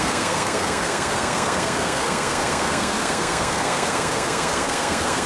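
Small mountain creek rushing over rocks in a shallow riffle: a steady, loud rush of water.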